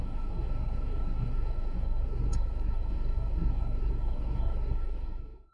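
Car cabin noise while driving: a steady low engine and tyre rumble that fades out about half a second before the end.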